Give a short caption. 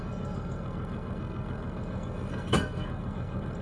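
A narrowboat's engine running steadily at cruising speed, an even low throb.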